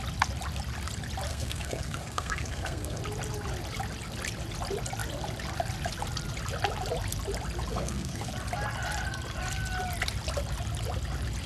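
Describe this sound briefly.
Water splashing and trickling with many small plops and clicks as a dense crowd of small farmed frogs stirs at the surface of a shallow tank.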